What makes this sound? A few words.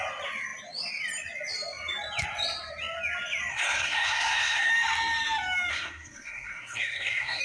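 rooster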